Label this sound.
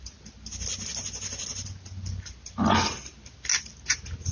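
clock movement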